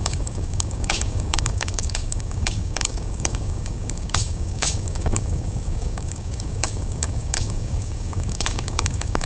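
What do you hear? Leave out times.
Campfire of sticks crackling.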